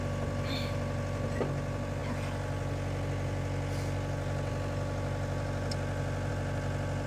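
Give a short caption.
An engine idling steadily.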